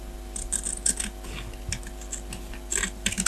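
Small scissors snipping through paper in quick runs of short, crisp cuts, starting about half a second in and loudest just before the end.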